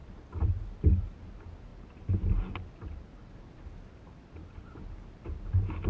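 Water slapping and sloshing against the Hobie Outback kayak's plastic hull in a few short, uneven splashes, over faint wind.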